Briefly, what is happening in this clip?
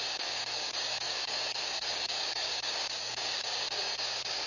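Steady radio static from a P-SB11 dual-sweep spirit box scanning FM and AM stations, its sweep rate set to 250 ms per step.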